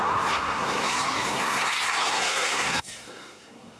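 Jet aircraft running loud as it passes low along a runway, its whine falling in pitch as it goes by. It cuts off suddenly about three seconds in.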